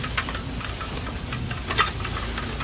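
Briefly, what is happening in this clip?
Handling noise as the camera is picked up and moved: scattered clicks, knocks and rustling over a low wind rumble.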